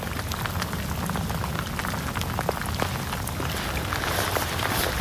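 Steady rain falling, many small drop ticks hitting mud and a water-filled swale trench over a low rumble, with one sharp click near the end.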